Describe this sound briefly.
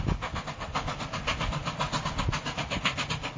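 Ex-Queensland BB18¼ class steam locomotive 1072 working its train, with a steady rapid beat throughout.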